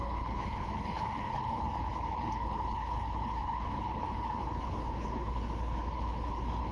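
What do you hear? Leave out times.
Steady running noise inside a Nagahori Tsurumi-ryokuchi Line linear-motor subway car travelling between stations.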